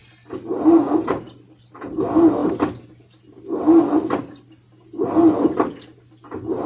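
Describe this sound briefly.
Samsung washing machine in its wash cycle, water and a wet comforter sloshing in the drum.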